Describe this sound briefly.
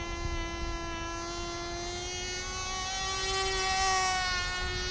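Tiny Cox TD .010 two-stroke glow engine on a model airplane buzzing high overhead.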